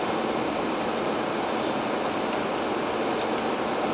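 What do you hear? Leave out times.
Steady in-cabin driving noise from a car at highway speed on a snowy road: tyre, engine and wind noise blended into one even sound.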